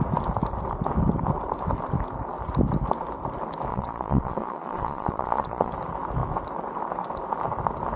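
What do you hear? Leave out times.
Mobility scooter rolling along a rough gravel trail: its electric drive runs steadily while the wheels and frame rattle and knock over the bumps.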